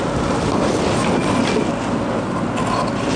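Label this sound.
fabric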